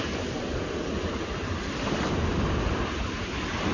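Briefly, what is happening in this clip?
Sea waves washing onto a beach.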